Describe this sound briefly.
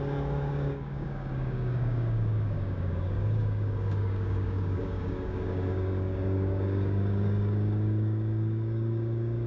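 Mini John Cooper Works R56's turbocharged 1.6-litre four-cylinder engine, heard from inside the cabin while driven hard on track. Its pitch rises and falls repeatedly with throttle and gear changes: two low dips.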